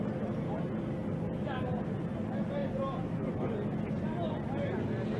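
Inflation fans running steadily, a continuous low machine hum, as they blow air into a pneumatic rescue jump cushion that is filling up.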